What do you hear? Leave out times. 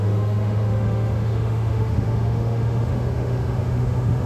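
Boat outboard motor running at speed.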